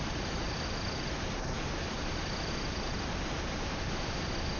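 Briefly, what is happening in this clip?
Steady, even hiss of noise, like pink noise.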